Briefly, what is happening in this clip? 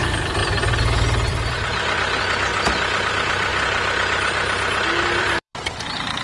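Truck engine running steadily.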